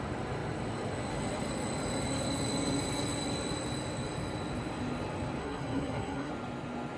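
A train moving through the station: a steady rumble with thin, high-pitched tones above it, swelling a little around the middle and easing off near the end.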